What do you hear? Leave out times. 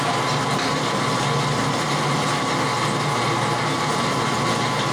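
Electric dough roller running steadily with a constant hum as egg cracker dough is sheeted down to coin thinness, with a couple of faint clicks.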